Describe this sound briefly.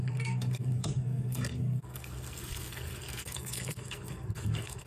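Metal tongs clicking and clanking against a roasting tray and an aluminium stockpot as roasted pieces are moved into the pot, over a low steady hum. Later, water runs into the pot.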